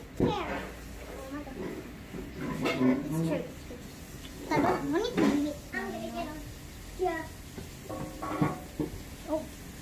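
Wire whisk stirring flour into brownie batter in a stainless steel bowl, with a couple of sharp clinks of the whisk against the bowl, under children's voices.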